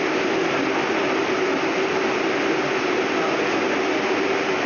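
An R62A subway car standing still at a station platform: its onboard equipment gives off a steady hum and hiss, with a steady low tone.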